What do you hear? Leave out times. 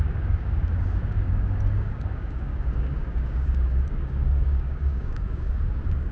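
Steady low outdoor rumble of wind and street background, with faint scattered ticks of a cat chewing wet food close by.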